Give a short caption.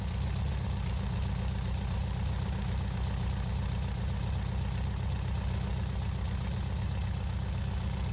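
Air-cooled Volkswagen-type flat-four engine idling steadily.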